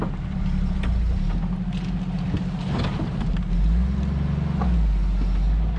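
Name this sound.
off-road vehicle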